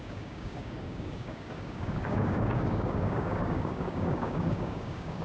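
Rain with a deep roll of thunder that swells about two seconds in and rumbles on.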